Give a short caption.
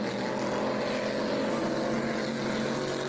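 Vintage racing hydroplane's big-block engine with open exhaust, running hard at speed as a loud, steady drone whose pitch wavers slightly.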